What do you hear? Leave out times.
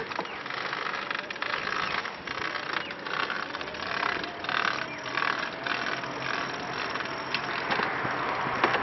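Recumbent trike rolling along a concrete footpath.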